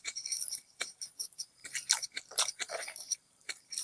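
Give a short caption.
A person eating with their fingers in a mukbang: close chewing and wet mouth smacks, a quick irregular run of clicks with short pauses.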